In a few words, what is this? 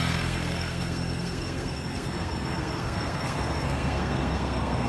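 vehicle engine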